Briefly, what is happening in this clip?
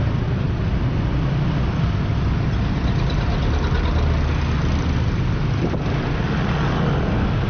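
Steady road and wind noise from a motorbike riding in street traffic, with engines running underneath.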